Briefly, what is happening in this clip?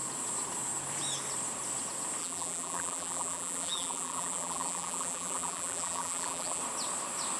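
Steady high-pitched chirring of insects in woodland.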